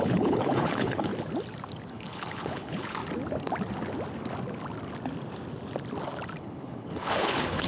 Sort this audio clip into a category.
Sound effects > Natural elements and explosions